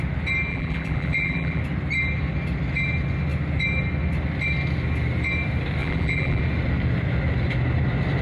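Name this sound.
train bell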